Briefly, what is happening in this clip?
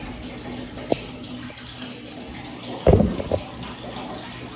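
A few dull thumps and knocks from handling, with hands and arm bumping the table and the phone.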